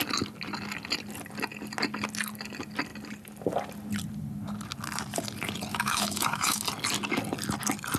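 Close-miked eating: wet chewing and small crunches, then a louder burst of crunching about five and a half seconds in as a piece of glutinous-rice-battered fried squid is bitten and chewed.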